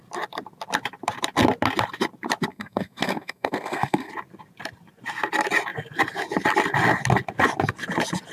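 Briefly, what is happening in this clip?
Irregular scraping, rubbing and clicking of handling noise right at a webcam's built-in microphone as the webcam is moved and brushed against, with a scattering of sharper clicks.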